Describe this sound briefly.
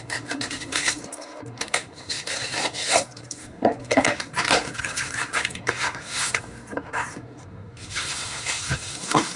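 Small hard objects handled on a repair bench.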